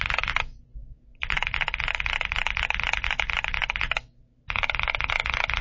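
Fast typing on a Luminkey65 mechanical keyboard with Gateron Sylva switches, a polycarbonate plate and Cherry-profile dye-sub PBT keycaps: a dense run of keystrokes. It pauses briefly about half a second in and again about four seconds in.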